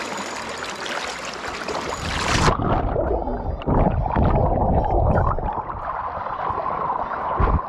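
Rushing river water loud on the microphone as a wading angler is dunked in the river. About two and a half seconds in, the high end cuts out and the water turns muffled, with low thumps, as he goes under.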